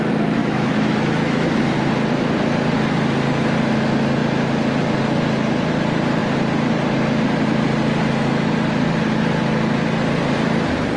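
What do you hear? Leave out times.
Briggs & Stratton engine of a LawnBoss 6018 H lawn tractor running steadily on a test run after repair.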